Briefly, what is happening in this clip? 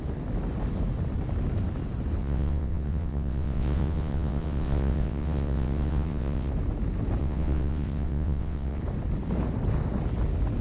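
Wind buffeting the microphone: a loud, steady low rumble with no break.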